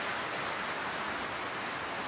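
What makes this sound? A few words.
noise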